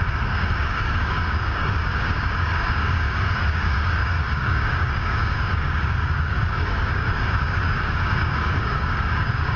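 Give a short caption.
Loud, steady rush of wind over a GoPro's microphone during wingsuit flight.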